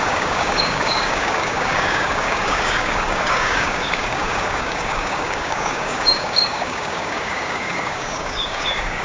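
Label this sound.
animal calls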